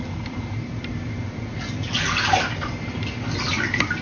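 Water splashing and streaming off a hard plastic gun case as it is lifted out of a tub of water, with drips falling back into the tub. Quiet for about two seconds, then two bursts of splashing, the second near the end.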